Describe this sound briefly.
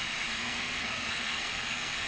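Cessna O-2A push-pull twin in cruise flight: the steady drone of its two piston engines and propellers, mixed with airflow rushing over a camera mounted under the wing. A constant low hum runs under the rushing noise, with no changes in power.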